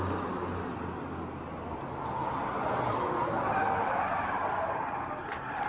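A car drifting at high speed: engine running hard and tyres skidding, with a wavering pitch that rises and falls in the second half.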